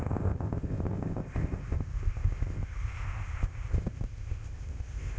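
The 7.3-litre Powerstroke diesel engine of a 2002 Ford F-250 Super Duty running under load as the truck works its snow plow and pulls away, a steady low hum, with wind buffeting the microphone.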